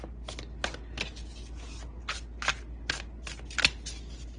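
A deck of tarot cards shuffled by hand, hand to hand: a run of short, crisp card snaps, about two or three a second at uneven spacing, the loudest a little before the end.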